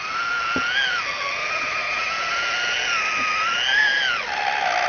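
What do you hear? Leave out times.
Six-wheel RC model truck's drive motor and gears whining as it crawls over rocks, the pitch rising and falling with the throttle.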